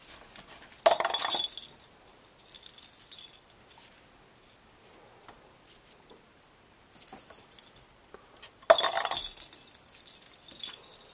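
A bell inside a plastic lattice cat-toy ball jingles and rattles as the ball is shaken and pushed about. There are two louder jangles, one near the start and one about two thirds through, and fainter rattles between them.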